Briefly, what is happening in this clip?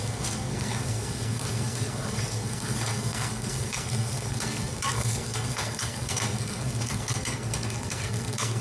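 Food sizzling on a teppanyaki griddle, a steady hiss broken by frequent sharp clicks and taps, over a steady low hum.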